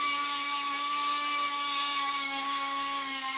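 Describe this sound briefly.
Angle grinder running under load against a metal bracket, grinding away material for clearance so the bracket can sit flat.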